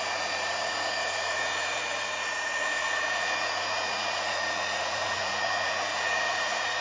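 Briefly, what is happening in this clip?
Random orbital sander with a buffing pad running steadily while buffing wax on a wooden tabletop.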